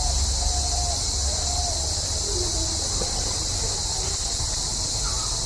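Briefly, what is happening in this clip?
Steady high-pitched chorus of insects, with faint chirping bird calls underneath.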